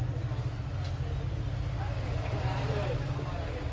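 A steady low rumble of background noise with faint voices in the background.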